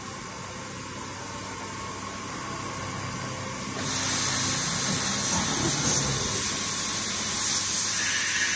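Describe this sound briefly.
1998 Mori Seiki SV-50 vertical machining centre's automatic pallet changer swapping pallets.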